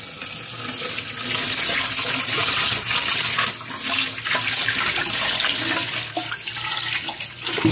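Kitchen tap running and splashing over a metal pot being rinsed by hand in a stainless-steel sink, a steady rushing with a brief drop about three and a half seconds in.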